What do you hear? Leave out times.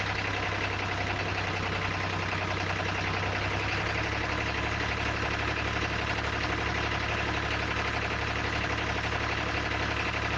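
Steady tractor engine sound, running evenly.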